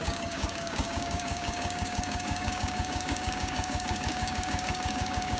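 Antique Bessemer stationary engine running with a fast, even puffing beat while it belt-drives a dynamo under electrical load. A steady high whine runs over the beat.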